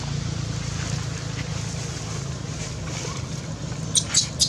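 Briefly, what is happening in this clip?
Steady low hum with short, high-pitched squeaks in a few quick clusters.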